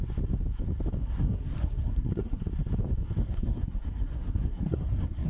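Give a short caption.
Wind buffeting the microphone of a bicycle-mounted onboard camera at racing speed: a loud, steady, low rumble with a fluttering texture.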